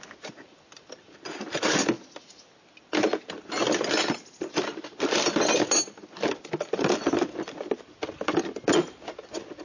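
Irregular metallic clinks and rattles of hands working the wire connectors and terminals of a tractor's ignition solenoid, with rustling between them.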